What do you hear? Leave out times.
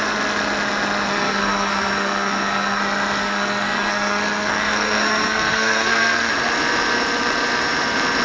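Electric motor and propeller of a Bixler v1.1 foam RC plane in flight, heard from its onboard camera with wind rushing over the microphone.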